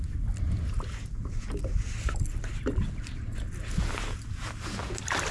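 Steady low rumble of wind on the microphone with scattered small handling clicks. About five seconds in there is a short sharp slap and splash as a small redfin (English perch) is dropped back into the water.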